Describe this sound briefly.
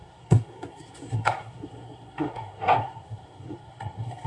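Kitchen knife cutting through watermelon, with a series of uneven knocks and scrapes as the blade strikes the metal tray beneath and wedges are moved.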